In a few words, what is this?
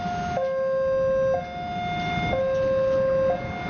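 level crossing alarm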